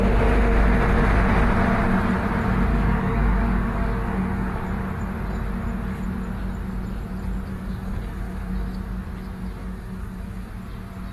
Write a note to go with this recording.
Next to the temple, Birdsong sound, Small village, Traffic Sound, Sony PCM D50+ Soundman OKM II